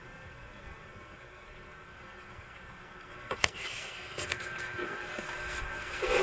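Steady electrical hum with a single sharp click about three and a half seconds in. A rush of noise builds near the end and is the loudest part.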